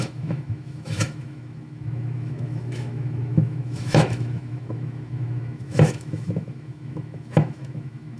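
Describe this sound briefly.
Chef's knife cutting raw yellow potatoes on a plastic cutting board: about eight sharp, irregularly spaced knocks of the blade through the potato onto the board, over a low steady hum.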